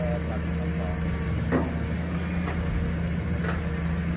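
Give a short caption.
Hydraulic excavator's diesel engine running steadily, with occasional sharp clanks and knocks from the machine working.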